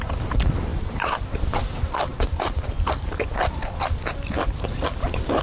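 Close-up crunchy chewing of crisp raw vegetables, sharp crunches coming about three times a second from about half a second in.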